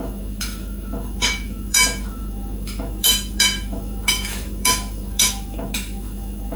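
Metal cutlery clinking against a ceramic plate of rice while eating: about seven separate, irregular clinks, each with a short ring.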